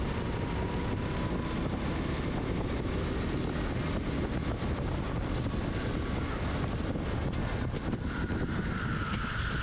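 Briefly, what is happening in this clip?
A 390 cc kart engine heard onboard, running hard with its pitch climbing steadily along the straights and dropping as it slows for corners.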